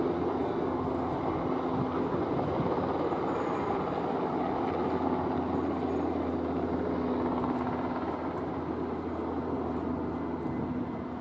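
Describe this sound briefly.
Military Cougar helicopter flying overhead with a slung fire bucket.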